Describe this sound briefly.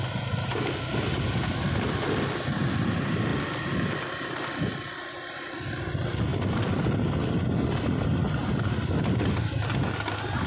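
Motor scooter engine running steadily while riding along a paved path.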